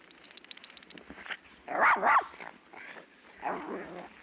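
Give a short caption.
Poodles barking during rough play.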